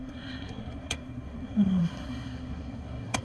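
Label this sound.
lock pick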